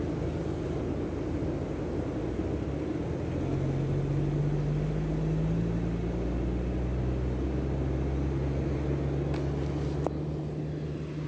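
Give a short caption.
A steady low engine drone over the continuous wash of surf.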